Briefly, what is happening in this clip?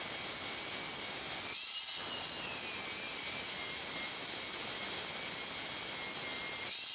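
A few faint knocks.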